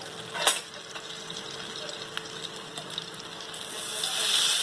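Butter sizzling and foaming in a steel kadai as whole spices (cinnamon, cloves, cardamom) fry in it, with one sharp click less than a second in. The sizzle grows louder and hissier near the end.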